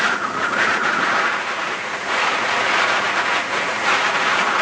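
Small boat's motor running steadily under way, with wind on the microphone and water rushing past the hull.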